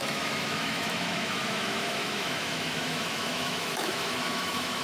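Steady background hum with two short sharp clicks, one just after the start and one about four seconds in: a small plastic clamp part knocking against a plastic cap as it is handled and lifted out.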